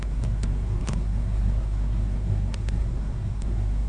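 Steady low electrical hum, like mains hum, with a handful of short sharp clicks at irregular moments, mostly in the first second and again around three seconds in.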